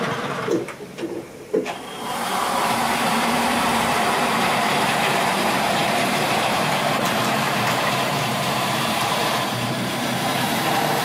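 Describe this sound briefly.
Model railway train running on the layout: the locomotive's small electric motor whirring and the wheels clattering over the track, with a few sharp clicks.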